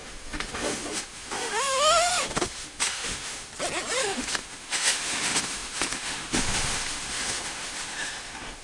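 Nylon fabric of a Vango Banshee Pro 200 tent rustling, with short zip rasps, as the inner tent is fitted and its door handled. In the first half there are a few short vocal sounds that rise and fall in pitch.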